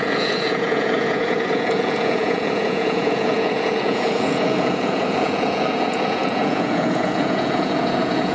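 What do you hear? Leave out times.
Scale RC trucks running: a steady engine-like drone, with slight slow rises and falls in pitch.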